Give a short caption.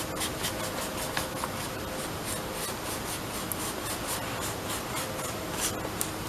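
Paintbrush stroking and dabbing matte medium over a paper napkin glued to a journal page: faint scratchy rubbing with small scattered ticks.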